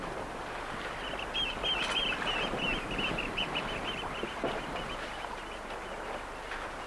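A bird calling a fast run of short, high repeated notes for a few seconds, over steady wind and water noise, with a single knock about four and a half seconds in.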